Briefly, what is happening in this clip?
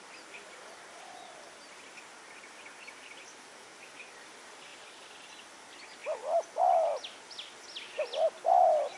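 Spotted dove cooing.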